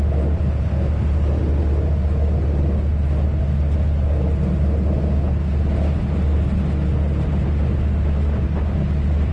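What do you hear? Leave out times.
Venice vaporetto water bus engine running steadily, a loud low drone that holds even throughout.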